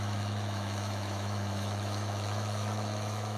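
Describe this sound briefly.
Oliver 880 farm tractor's engine running steadily under load, pulling a weight-transfer sled down the track, its pitch holding nearly level throughout.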